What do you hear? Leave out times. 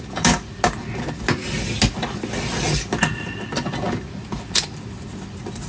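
Paper trimmer being worked: sharp clicks and taps as the paper is set and the blade carriage pressed down.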